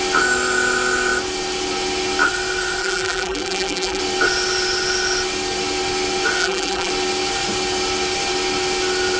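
Small CNC lathe running while turning brass bar: a steady hum with several steady tones, and about every two seconds a short higher whine lasting about a second that begins with a click.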